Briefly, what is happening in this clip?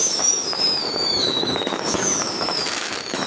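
New Year's fireworks going off nonstop: a dense barrage of bangs and crackling from shells and firecrackers.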